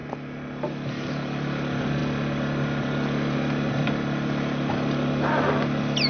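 Steady drone of a generator engine running, with a sharp knock just after the start.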